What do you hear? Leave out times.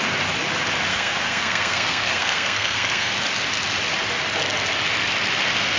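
Model freight train rolling along the layout track.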